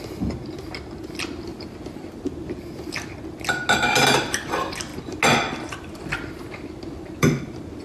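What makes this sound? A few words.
cutlery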